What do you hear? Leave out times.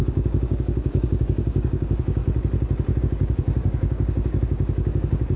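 Kawasaki Ninja 250R's parallel-twin engine idling steadily at a standstill.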